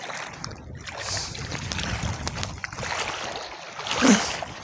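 Shallow water sloshing and splashing as a plastic bag is worked through it at the water's edge. A short pitched sound stands out about three and a half seconds in.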